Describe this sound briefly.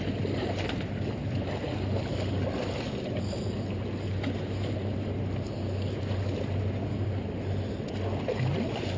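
Steady wind rumble on the microphone mixed with waves washing against the jetty rocks, with a couple of brief louder bumps.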